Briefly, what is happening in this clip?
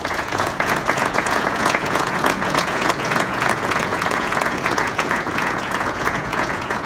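Audience applause in a hall: many people clapping, starting suddenly.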